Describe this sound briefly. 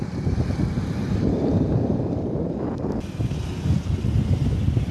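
Wind buffeting the microphone while riding along a road, with vehicle engine and road noise underneath: a steady, loud, ragged low rumble.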